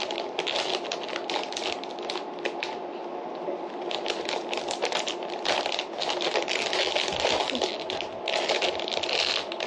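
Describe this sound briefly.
Foil potato-chip bag crinkling and crackling as it is torn open and handled, a dense, irregular run of sharp crackles.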